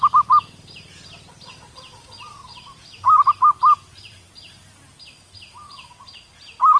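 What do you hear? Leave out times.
Female zebra dove calling for a male.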